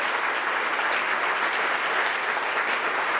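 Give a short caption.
A large audience clapping steadily and without a break, a long ovation.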